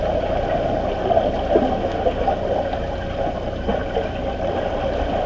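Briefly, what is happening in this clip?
Muffled underwater noise in a swimming pool: a continuous rushing and gurgling of water stirred by swimmers kicking overhead, with a faint steady hum.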